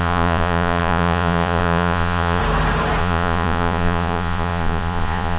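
Tata Hitachi hydraulic excavator's diesel engine running steadily, its note stepping up a little about half a second in.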